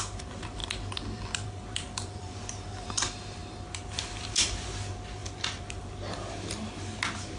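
Small plastic toy packaging and pieces being handled: scattered light clicks and rustles, about a dozen, with one sharper click about four seconds in.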